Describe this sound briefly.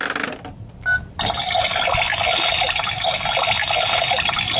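Kid Connection toy washing machine running a cycle.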